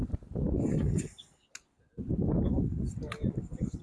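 Low rumbling wind noise on the microphone with indistinct voices. It cuts out completely for under a second midway, and there is a single sharp click about three seconds in.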